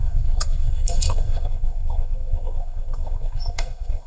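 A few sharp, scattered clicks of a computer mouse and keyboard, about four in all, over a low steady hum of background noise.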